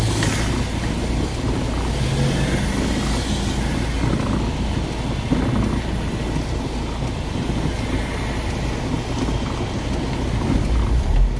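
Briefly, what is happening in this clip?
Car moving through rain, heard from inside the cabin: a steady low rumble of engine and tyres on a wet road.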